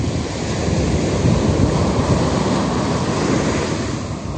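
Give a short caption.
Small waves breaking at the shoreline and washing up the sand as foam.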